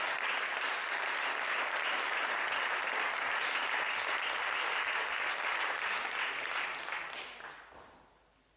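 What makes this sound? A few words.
audience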